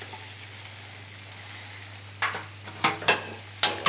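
Prawns sizzling in olive oil in a frying pan over a steady low hum. From about two and a half seconds in come a handful of sharp clinks and knocks of a utensil against the pan as the prawns, seared on one side only, are lifted out.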